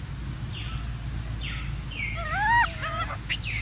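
Baby macaques squealing as they wrestle: a few short falling squeaks, then a louder, wavering high squeal about two and a half seconds in, and more short cries near the end.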